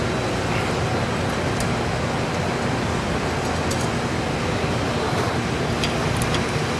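Steady background hiss with a faint low hum, broken by a few faint light ticks as bolts are fitted by hand into the pump casing.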